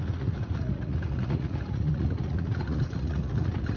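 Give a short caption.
Wooden roller coaster train being hauled up the chain lift hill, with a continuous loud mechanical rattling and clanking from the lift chain and track.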